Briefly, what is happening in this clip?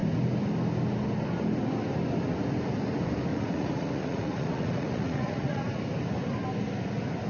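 City road traffic: cars driving past close by, with a steady rumble of engines and tyres.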